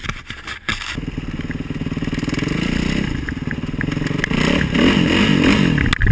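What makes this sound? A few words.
dirt bike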